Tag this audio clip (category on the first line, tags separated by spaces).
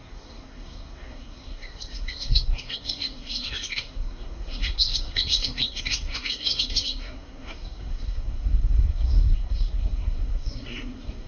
Soundscapes > Urban
Ambience April Gergueil H5 Outdoor Rural Spring Village Zoom